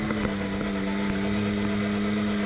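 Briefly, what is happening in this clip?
2018 Can-Am Maverick X3 X DS's turbocharged three-cylinder engine running at a steady speed through its newly fitted RJWC cat-delete exhaust, heard from the cab while driving.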